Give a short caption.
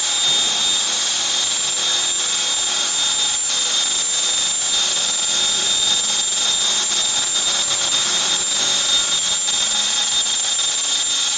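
Align T-Rex 500 electric RC helicopter hovering: a steady high-pitched whine from its motor and gears over the rotor noise.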